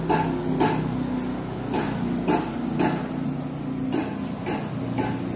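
Hammer blows on metal from gong-making: sharp strikes at an uneven pace, roughly one to two a second, over a steady low hum.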